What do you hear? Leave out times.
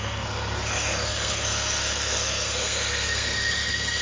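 Angle grinder with a cut-off wheel running steadily and cutting into a flatbed trailer's metal strap winch (ratchet), a continuous high whine with grinding.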